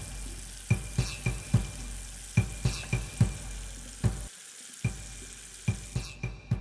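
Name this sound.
water tap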